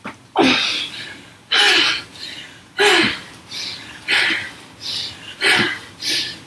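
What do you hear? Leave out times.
A woman breathing hard under exertion during high-intensity exercise.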